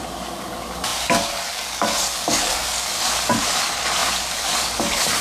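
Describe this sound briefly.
Boneless chicken feet in thick chili sauce sizzling in a nonstick frying pan over low heat as the sauce reduces.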